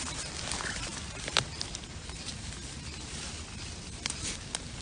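Soft rustling of wet grass and leaf litter close to the microphone: a steady faint hiss with scattered light ticks, a few of them sharper.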